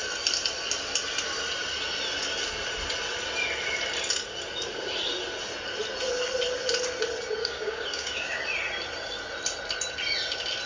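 Indian ringneck parakeet preening, with many small scattered clicks and a few faint soft chirps.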